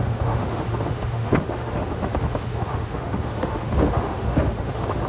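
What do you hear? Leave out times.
Speedboat's outboard motor running steadily at speed, with wind buffeting the microphone and the wake rushing behind the boat.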